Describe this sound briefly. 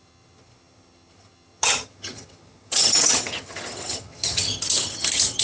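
Batteries being fitted into a plastic fan remote control: irregular sharp plastic clicks, scrapes and rattles from the battery cover and the cells.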